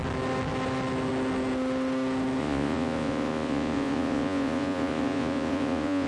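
Electric motor and propeller of a Maxi Swift flying wing running steadily in flight, a constant drone with rushing wind noise underneath. The pitch steps up slightly near the end.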